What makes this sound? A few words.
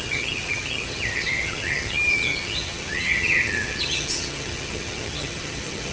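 songbird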